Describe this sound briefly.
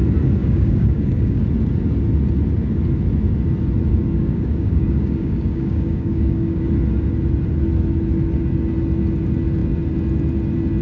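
Jet airliner's engines running at steady high thrust with a constant whine over a heavy rumble from the wheels on the runway, heard from inside the cabin during the takeoff roll.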